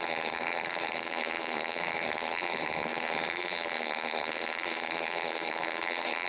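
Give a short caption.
PAW 1.5cc two-stroke model aero diesel engine running without its muffler. It runs continuously, its pitch shifting several times as the compression screw on top of the cylinder is adjusted.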